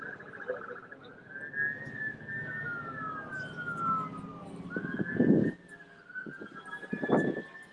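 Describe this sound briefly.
Emergency vehicle siren wailing.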